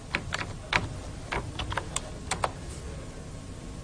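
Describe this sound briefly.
Typing on a computer keyboard: a dozen or so irregular keystrokes as a short command is typed and entered.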